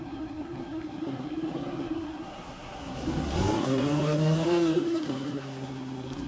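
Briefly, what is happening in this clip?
Muscle car V8 engines revving hard and accelerating.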